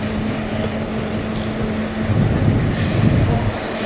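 Train on the track: a steady low hum, with a louder rumble of wheels from about two seconds in and a thin high squeal starting about three seconds in.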